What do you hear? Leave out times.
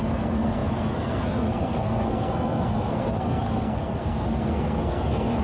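Steady road and engine noise heard from inside a car cabin at highway speed, with a constant low drone.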